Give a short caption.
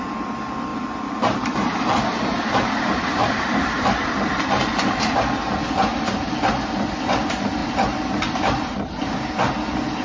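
Epson EcoTank ET-3850 inkjet all-in-one making a colour copy from its document feeder.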